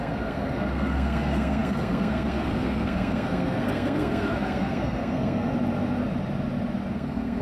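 Light-rail tram passing close by at street level: a steady low rumble of wheels on rail, with a faint steady whine above it. It grows louder about a second in and then holds.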